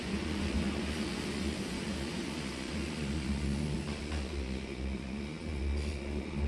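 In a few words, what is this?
electric train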